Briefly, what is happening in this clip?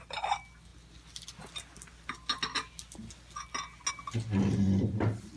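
Dishes and cutlery clinking lightly on a set dining table in scattered small clicks.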